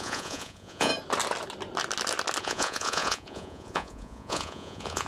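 Plastic packaging bags crinkling and rustling as hands rummage through small bagged parts in a cardboard box, with a sharp click about half a second in.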